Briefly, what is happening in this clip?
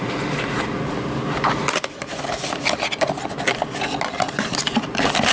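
Hands handling and opening a black foil blind bag.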